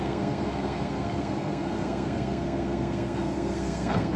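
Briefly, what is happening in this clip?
JCB backhoe loader's diesel engine running steadily with a constant low hum while the machine works in mud.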